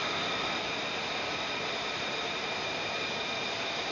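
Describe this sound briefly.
F-35B Lightning II jet engines (Pratt & Whitney F135 turbofans) running on the flight line: a loud steady roar with a high, steady turbine whine.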